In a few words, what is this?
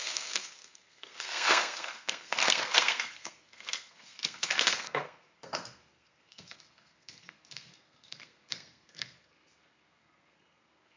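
coffee beans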